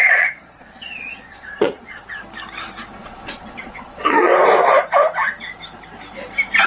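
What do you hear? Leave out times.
A woman laughing hard in loud, high-pitched fits.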